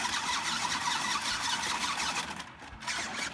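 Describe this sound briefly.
Toy RC monster truck running, a loud engine-like whir with many quick rising sweeps.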